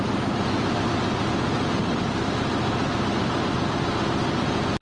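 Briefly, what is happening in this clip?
Loud, steady machinery noise of a ship's engine room, a low hum under a broad noise.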